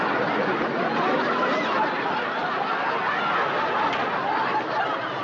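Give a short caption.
A group of people laughing and chuckling heartily without a break.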